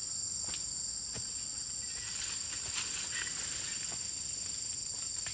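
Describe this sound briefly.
Insects droning steadily in forest undergrowth: a constant high-pitched chorus on two steady pitches.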